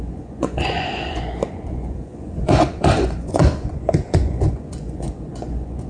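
Hard plastic clicks and taps of a clear acrylic diamond-painting piece knocking against its round acrylic stand as it is fitted into the stand's slot, with three louder clicks around two and a half to three and a half seconds in and lighter taps after. A brief rustle about half a second in.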